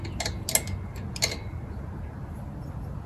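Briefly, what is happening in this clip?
Sporadic light clicks and taps of hand tools and small metal parts being handled while studs are fitted on a small engine's carburetor, with a few sharper clicks scattered through, over a faint low hum.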